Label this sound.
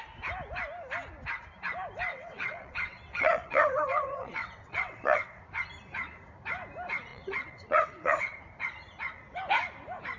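dog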